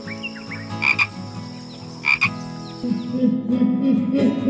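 A frog croaking three times, about a second and a quarter apart, each call a quick double note. From about two and a half seconds in, a lower, rougher sound takes over.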